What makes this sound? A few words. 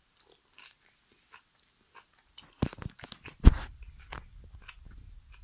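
chewing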